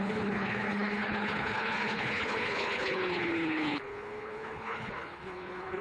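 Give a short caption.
Racing sportbike engines at high revs, their pitch falling slowly.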